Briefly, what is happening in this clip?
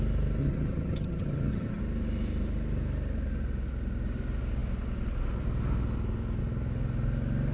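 Suzuki V-Strom DL650's V-twin engine running at low speed, its pitch rising and falling with the throttle as the bike moves slowly through traffic.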